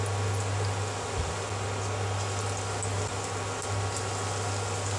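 Gram-flour-battered potato rolls deep-frying in hot oil, a steady sizzling hiss of bubbling oil, with a low steady hum underneath.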